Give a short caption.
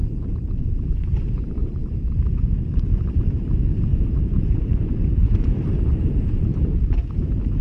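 Mountain bike descending a rough dirt trail, heard from a helmet-mounted camera: a steady rumble of wind on the microphone and tyres on dirt, with frequent small clicks and rattles from the bike and loose stones.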